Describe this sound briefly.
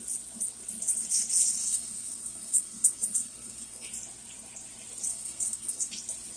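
Egg-battered eggplant frying in a cast iron skillet: a faint sizzle with scattered crackles of hot oil. Now and then the metal tongs click sharply against the pan as the slices are turned.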